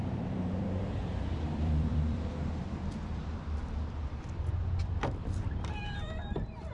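Low rumble of street traffic going by, then clicks of a shop door's latch and the door being pulled open, with a few short high tones as it swings open near the end.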